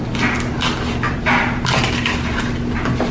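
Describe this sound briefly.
Scattered soft taps, clicks and squishes of hands and a plastic spoon working thick oobleck in bowls, with a faint steady hum underneath.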